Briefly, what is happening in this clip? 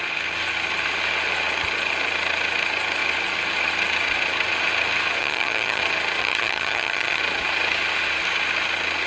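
Turbine helicopter hovering overhead: a steady, loud turbine whine over the rotor noise.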